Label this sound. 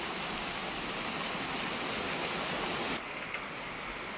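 ambient noise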